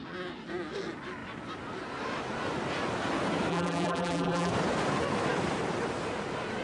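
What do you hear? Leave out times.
Surf washing against the shore.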